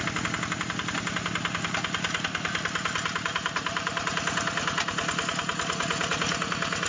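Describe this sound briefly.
Yanmar single-cylinder diesel engine of a two-wheel hand tractor chugging steadily under load as it drags a moldboard plough through soft, wet paddy soil.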